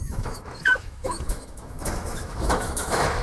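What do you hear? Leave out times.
Miniature Australian Shepherds barking in short bursts as they are let out of a wire dog crate, with the metal crate door rattling as it is opened.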